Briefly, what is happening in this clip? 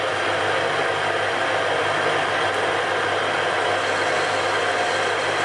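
Metal lathe running steadily under power, its spindle turning a steel arbour in the chuck. The motor and gearing give a constant hum and whine with several held tones that do not change.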